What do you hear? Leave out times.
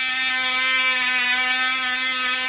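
Cox .049 two-stroke glow engine on a model plane running flat out with a steady buzz.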